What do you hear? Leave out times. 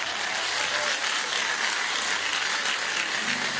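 A church congregation applauding, a steady patter of many hands clapping.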